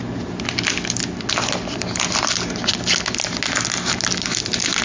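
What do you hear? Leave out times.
A pack of 1993 Donruss Series 2 baseball cards being torn open by hand, its wrapper crinkling and tearing.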